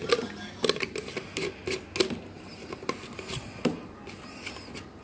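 Plastic lid of a portable electric blender cup being fitted and screwed on by hand: scattered light clicks and taps of plastic on plastic, with no motor running.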